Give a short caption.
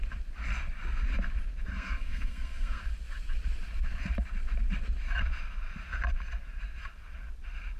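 A snowboard sliding and carving on groomed snow, its edge scraping in uneven surges, with a steady low rumble of wind on the microphone.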